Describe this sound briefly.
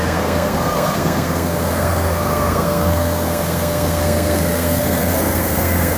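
Compact track loader's diesel engine running steadily under work, with its backup alarm giving several short high beeps at uneven intervals.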